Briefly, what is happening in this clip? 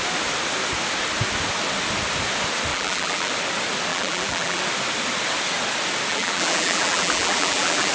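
Waterfall.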